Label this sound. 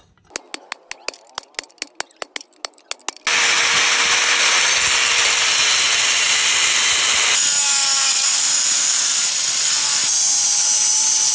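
hammer and chisel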